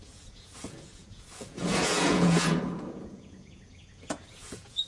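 Hand floor pump inflating a riding mower's tire: faint repeated pump strokes, one loud rush of air about two seconds in that lasts around a second, and a few sharp clicks near the end.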